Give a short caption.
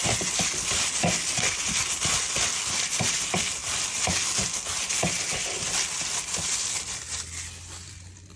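A thin plastic bag crinkling and rustling as it is handled over pieces of raw cubed meat in a bowl, a dense crackle full of sharp clicks.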